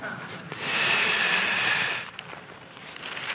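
Thin Bible pages rustling as they are leafed through: one noisy swish starting about half a second in and lasting about a second and a half.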